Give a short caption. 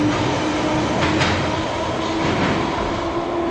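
London Underground 1973 Stock tube train pulling out of the platform and gathering speed, its traction motors whining and slowly rising in pitch over the rumble of the wheels.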